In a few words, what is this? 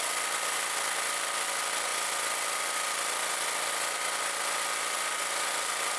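generator engine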